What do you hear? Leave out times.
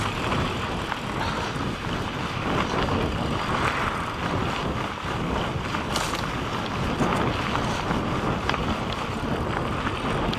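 Mountain bike descending a dirt and rock trail at speed: a steady rush of wind over the camera microphone mixed with the rumble and rattle of the tyres and bike over the rough ground.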